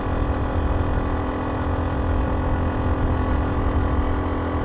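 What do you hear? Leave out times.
Honda C70's small single-cylinder four-stroke engine running through an aftermarket banana-shaped ("pisang") exhaust while the bike cruises at a steady speed.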